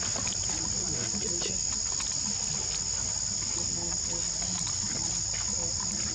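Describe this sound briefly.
A steady high-pitched drone of insects, with scattered faint clicks.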